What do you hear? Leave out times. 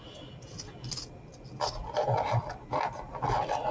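Organza ribbon rustling and sliding against a card box as it is wrapped and tied into a bow.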